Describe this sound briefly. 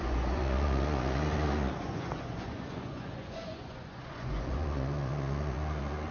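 Diesel engine of a fire department tower ladder truck driving slowly past.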